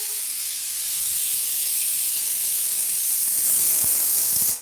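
Pressure cooker whistle: a loud, steady steam hiss that cuts off suddenly near the end.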